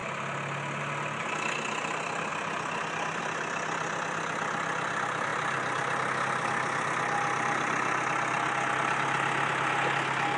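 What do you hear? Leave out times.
Tractor engine idling steadily.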